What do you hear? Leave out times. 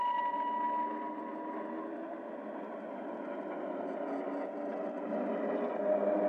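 LGB garden-scale model of the RhB Bernina railcar 31, its onboard sound module playing electric-railcar sounds.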